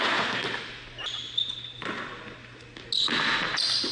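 Basketball bouncing hard on a gym's hardwood floor, several sharp bounces echoing in the hall, mixed with short high squeaks of sneakers on the court.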